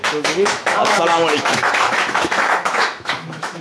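A small group of people clapping for about three seconds at the close of a speech, thinning out near the end, with a man's voice briefly heard over it.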